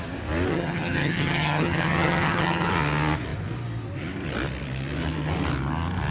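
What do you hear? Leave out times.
Motocross bike engines revving hard and backing off as riders pass on the dirt track. The pitch rises and falls again and again with throttle and gear changes.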